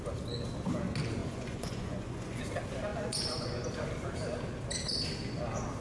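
Sneakers squeaking briefly on a hardwood gym floor about three and a half and five seconds in, with a few sharp thuds of a volleyball hitting the floor, over voices chattering in an echoing gym.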